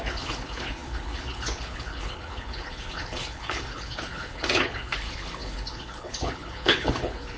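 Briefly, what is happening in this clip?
A wire whisk beating soft mashed potatoes in a plastic bowl: faint wet squelching, with a few light taps and scrapes against the bowl.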